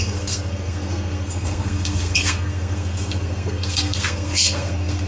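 Lovebirds giving short, high chirps and squeaks every second or so, the sharpest about three quarters of the way through, over a steady low hum.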